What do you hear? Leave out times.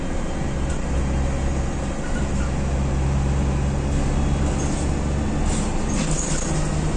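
Dennis Dart single-deck bus engine running under way, heard from inside the passenger cabin near the rear.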